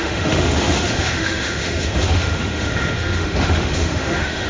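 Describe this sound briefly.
Double-stack intermodal container cars of a fast freight train rolling past close by: a loud, steady rumble of steel wheels on rail, with faint high ringing tones over it.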